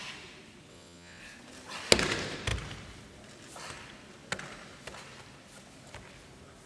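A body landing hard on a martial-arts mat as a karateka is taken down, about one and a half seconds in, followed half a second later by a second heavy thud, then a few lighter knocks.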